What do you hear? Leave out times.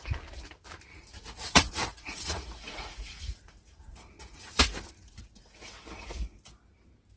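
Handfuls of wet mud being scooped and slapped onto a dry-stone wall by hand.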